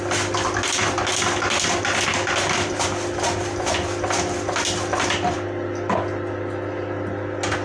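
Apple half being sliced on a Tupperware mandoline: quick back-and-forth strokes of the plastic food holder over the blade, a run of rapid clicking scrapes that stops about five seconds in.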